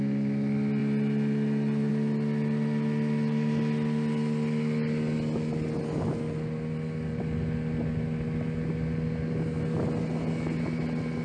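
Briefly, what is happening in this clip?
Tohatsu 9.8 hp outboard motor running at speed, driving an inflatable boat along a river.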